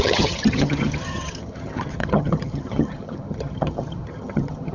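A large hooked fish thrashing and splashing at the surface beside a kayak for the first second and a half, then scattered light knocks.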